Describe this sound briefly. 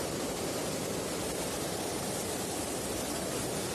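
Shallow mountain river rushing over rocks in small rapids: a steady, even rush of water.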